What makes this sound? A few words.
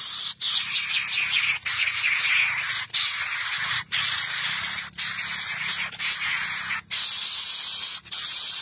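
bird chick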